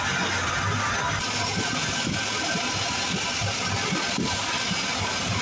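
Steady engine-like machine noise, with a few soft knocks about two and four seconds in.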